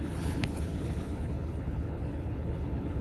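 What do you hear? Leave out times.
Steady low rumble and hum of a standing electric train at a station platform.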